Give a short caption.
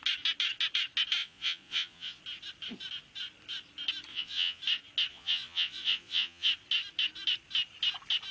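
Frogs calling.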